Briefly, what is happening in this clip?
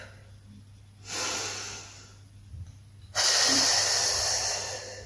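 A woman's deep, audible Pilates breathing: three long breaths, each starting sharply and fading away, paced with the torso rotations.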